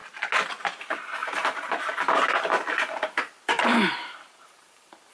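A Funko Pop vinyl figure's cardboard and plastic packaging being handled and opened: rustling and scraping with many small clicks. About three and a half seconds in comes a short falling vocal sound from the woman.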